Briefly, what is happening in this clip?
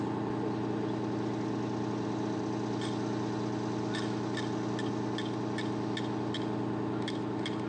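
Fire engine idling with a steady low hum.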